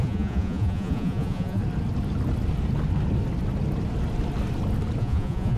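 Low steady rumble of a Suzuki outboard idling as the boat slow-trolls, with water sloshing and splashing around the hull.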